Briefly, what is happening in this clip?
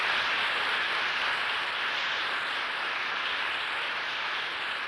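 Audience applauding steadily, slowly fading over the long stretch.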